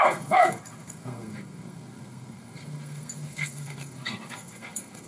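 A puppy gives two short barks in quick succession right at the start, then only faint small sounds follow.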